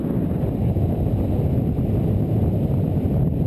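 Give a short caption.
Loud, steady wind rush buffeting the microphone of a camera moving fast downhill, mixed with the rumble of longboard wheels rolling on asphalt.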